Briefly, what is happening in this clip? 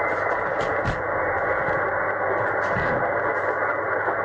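Shortwave receiver audio from an Icom IC-7600 transceiver in single-sideband mode on the 15 m band: a steady rush of band noise and static squeezed into the narrow voice passband, with no readable signal.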